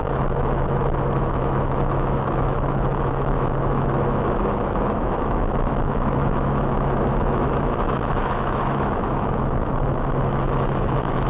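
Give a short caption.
Car driving at a steady speed, heard from inside the cabin through a dashcam's built-in microphone: a steady engine hum under road and tyre noise.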